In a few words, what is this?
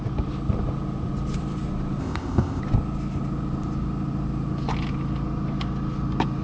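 air filter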